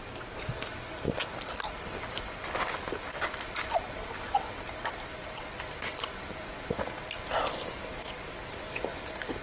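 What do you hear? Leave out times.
Crunchy French fries being bitten and chewed close to the microphone.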